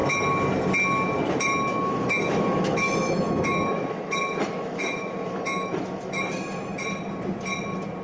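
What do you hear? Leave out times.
A Norfolk Southern four-axle diesel locomotive running light and moving slowly, its engine humming steadily.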